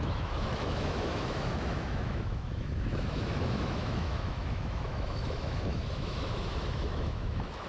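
Wind buffeting the microphone of a chest-mounted action camera, with small surf washing up the beach. A steady, loud rush, heaviest in the low end.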